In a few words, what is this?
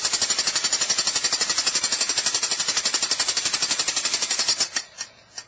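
demolition hammer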